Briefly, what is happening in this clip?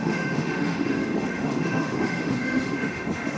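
Norfolk Southern Triple Crown RoadRailer trailers rolling past at speed: a steady rumble with wheels clicking over the rail joints, and steady high tones held over it.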